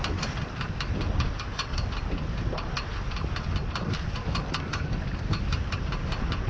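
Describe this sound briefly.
Wind rumbling on the microphone of a small sailboat under sail.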